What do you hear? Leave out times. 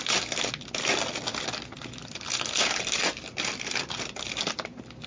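Trading card pack wrappers being torn open and crinkled in quick, irregular bursts, pack after pack.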